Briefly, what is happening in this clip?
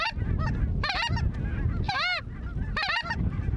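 Snow goose honking.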